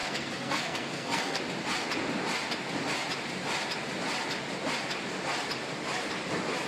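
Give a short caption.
Automatic die-cutting machine running at speed, a loud, steady mechanical clatter with a fast, even rhythm of repeated clicks from its working cycle.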